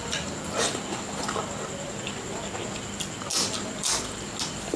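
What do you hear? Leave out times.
Close-up mouth sounds of eating rice and fish curry by hand.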